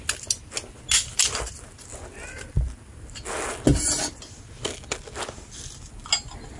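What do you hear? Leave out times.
Scattered light metal clicks and clinks as the sheet-metal windshield of a Barthel petrol camping stove is handled and lifted off.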